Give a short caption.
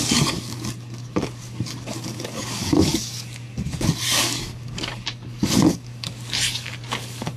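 Comic books being handled in a cardboard shipping box: papery rustling and sliding as issues are pulled out and shuffled.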